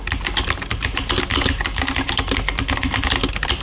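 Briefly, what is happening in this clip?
Typing on mechanical keyboards with clicky blue switches. It starts on an Ant Esports MK1200 Mini with YH blue switches, which has more bass.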